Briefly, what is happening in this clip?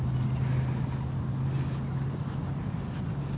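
Steady high-pitched drone of an insect chorus.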